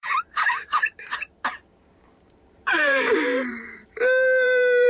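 A boy's exaggerated crying: five short, sharp gasping sobs, then a wail that falls in pitch, then one long, steady high wail.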